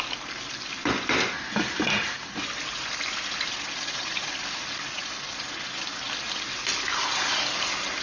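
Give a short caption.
Food sizzling as it fries in a pot, with a spoon clanking and scraping against the pot a few times.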